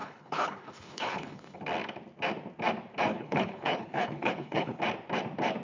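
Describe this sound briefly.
A hand tool working a fastener into an RC jet's fuselage.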